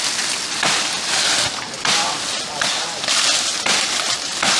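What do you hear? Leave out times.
Machete chopping through dry brush and branches.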